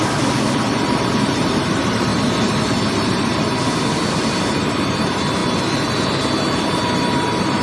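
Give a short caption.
Steady, loud running noise of an HDPE/PP thick-board extrusion line's machinery (motors, blowers and extruder).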